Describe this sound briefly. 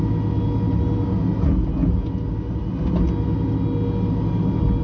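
Cat 305.5E2 mini excavator working, its diesel engine running steadily under load with a constant whine. A few short knocks are scattered through it.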